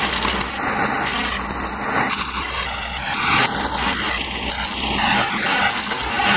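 Wood lathe running while a skew chisel cuts along a spinning wooden handle: a steady shaving noise from the cut over the low hum of the machine.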